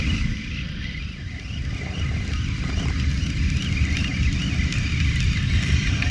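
Outdoor ambience: wind rumbling on the microphone with a faint, fluttering high hum, and a few sharp clicks near the end.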